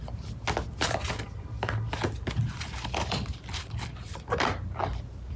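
Tarot deck being shuffled by hand: soft, irregular flicks and snaps of cards, the sharpest about four and a half seconds in.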